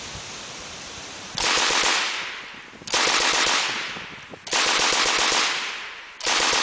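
Light machine gun firing four short bursts of automatic fire, each a rapid string of shots about half a second long, spaced roughly a second and a half apart. Each burst rings on in a long echo before the next.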